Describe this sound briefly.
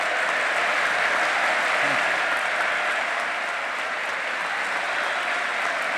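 A large audience applauding.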